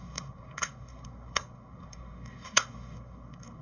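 Mouth noises of chewing barbecued chicken: a few sharp, wet clicks and lip smacks, the loudest about three seconds in, over a low steady hum.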